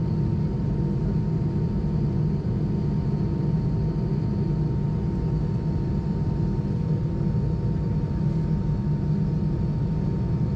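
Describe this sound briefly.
Airbus A320 cabin noise on the ground: a steady low rumble from the engines at idle and the airflow.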